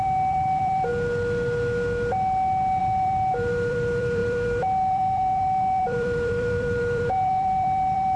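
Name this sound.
crossing alarm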